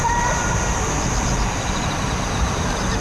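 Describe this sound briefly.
Crickets and other insects chirring steadily in the night.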